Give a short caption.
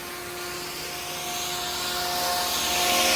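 Eachine Novice-I 75 FPV whoop's small brushless motors and ducted propellers whining in flight.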